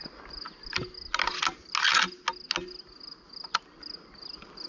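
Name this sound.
cricket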